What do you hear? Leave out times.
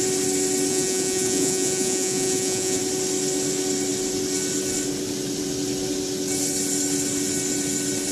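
Ceramic chamfering machine's spindle running while its tool grinds the edge of a ceramic plate under a flood of coolant spray: a steady hum and a high hiss of spraying coolant.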